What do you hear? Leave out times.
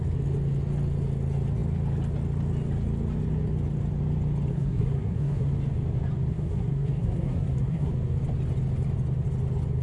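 Polaris RZR side-by-side's engine running at a steady trail speed, heard from inside the cab as a continuous drone.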